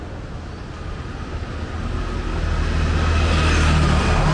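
A motor vehicle's engine and tyres growing louder as it approaches and passes close by, loudest about three and a half seconds in.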